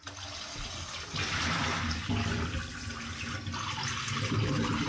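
Kitchen tap turned on, water running steadily into a frying pan in a stainless steel sink; the flow starts just after the start and grows fuller about a second in.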